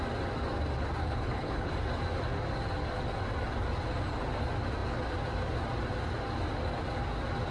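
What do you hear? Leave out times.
OTIS ACD4MR passenger elevator car travelling upward, heard from inside the car as a steady low rumble and hum.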